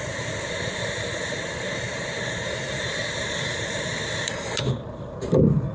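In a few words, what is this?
torch lighter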